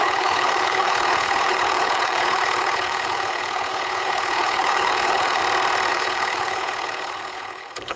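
Cine film projector running: a steady, fast mechanical clatter with hiss. Near the end it dips and breaks into a few sharp clicks.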